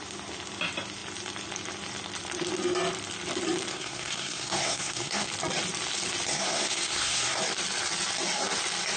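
Onion, garlic, curry leaves, chillies and bay leaf frying in hot mustard oil in a kadhai, sizzling while a spatula stirs and scrapes them. The sizzle grows louder in the second half, and there is one sharp knock about two and a half seconds in.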